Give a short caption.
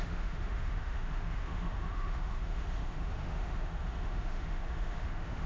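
Inside the cab of a 2001 Ford F350 with a 6.8-litre V10 gas engine cruising at highway speed: a steady low rumble of engine, tyres and wind.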